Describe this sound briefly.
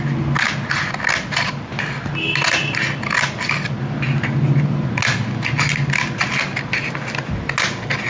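Scissors snipping through a paper cup's wall, cutting it into strips.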